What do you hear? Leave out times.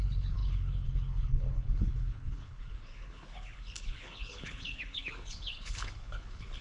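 Birds chirping and calling outdoors.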